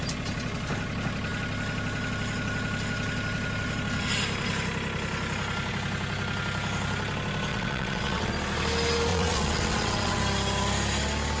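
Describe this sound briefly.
TYM compact tractor's diesel engine running steadily, heard from the driver's seat.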